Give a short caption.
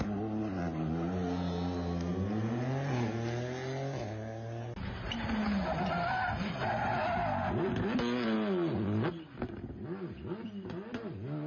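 Rally car engines revving hard and falling away through gear changes and corners, with tyres skidding.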